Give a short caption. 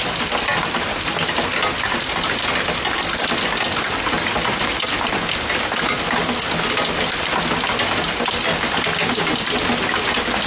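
Steady rain, its many separate drops heard as frequent irregular ticks over a constant hiss.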